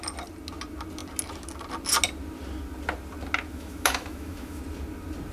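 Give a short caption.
Metal tools clinking and knocking as the nut, washers and sockets of a threaded bearing puller are worked off a motorcycle swingarm held in a steel vise. There are scattered light clicks.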